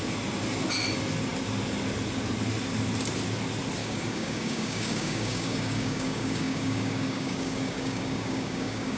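Steady low hum and rumble of a supermarket's refrigerated display cases, with a few faint ticks.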